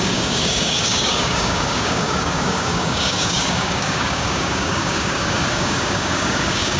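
Red Cat Gen 7 RC rock crawler driving slowly over rocks and gravel, its tires crunching in a few short bursts over a steady low rumble.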